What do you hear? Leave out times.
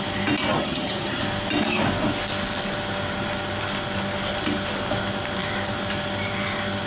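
Metal spatula scraping and tapping against a wok as lentil dumplings (bori) fry in a little oil, over a light sizzle.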